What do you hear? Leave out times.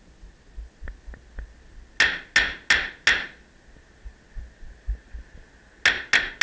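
9mm Beretta CX4 Storm pistol-calibre carbine firing rapid strings of shots, about four to six shots a string in quick succession, with short pauses between strings.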